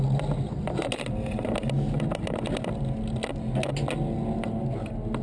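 Race-prepped car's engine running steadily at low revs, heard from inside the stripped cabin, with frequent irregular clicks and rattles over it.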